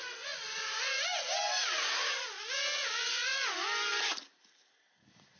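FPV racing quadcopter's brushless motors and propellers whining in flight, the pitch rising and falling as the throttle changes. It cuts off suddenly about four and a half seconds in.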